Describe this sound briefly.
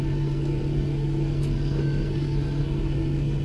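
Boeing 737-700's CFM56-7B jet engines at taxi idle, heard from inside the cabin: a steady low drone with a constant hum and rumble as the airliner rolls along the taxiway.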